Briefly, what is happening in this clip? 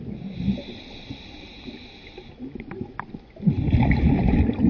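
A scuba diver breathing through a regulator underwater, in a slow steady rhythm: a short hiss on each inhale.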